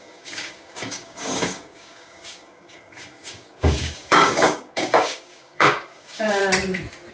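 Kitchen clatter: several sharp knocks of dishes and utensils being handled on a counter, the loudest a little over three and a half seconds in, with a few lighter knocks after.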